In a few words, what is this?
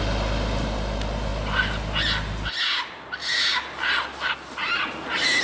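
car engine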